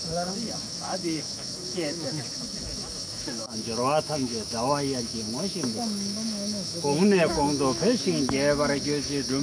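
Steady high-pitched drone of insects, with several voices chanting beneath it, growing fuller about halfway through.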